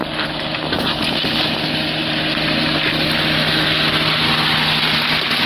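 Maruti 800's small three-cylinder petrol engine running at a steady note as the car drives toward the camera, its tyres crunching and popping over loose gravel and stones, growing louder as it nears.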